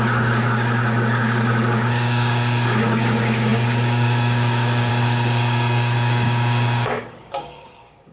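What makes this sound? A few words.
milling machine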